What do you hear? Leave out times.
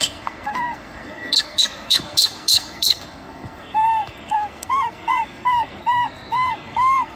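Infant rhesus macaque crying: short arched whimpering coo notes.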